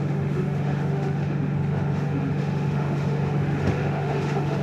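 Inside a moving BTS Skytrain carriage: a steady low hum and running noise of the train under way, with a brief thump about four seconds in.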